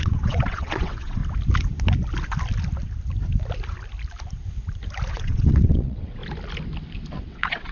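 Kayak paddle strokes: water splashing and dripping off the blades in a loose rhythm of about one stroke a second, over a steady low rumble of wind on the microphone.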